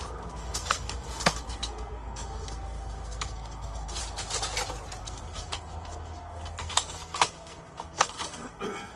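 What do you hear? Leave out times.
Plastic nursery flats being pulled out and handled: scattered clicks, knocks and crinkles of thin plastic.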